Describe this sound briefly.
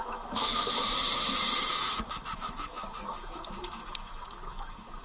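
Scuba diver's regulator breathing underwater.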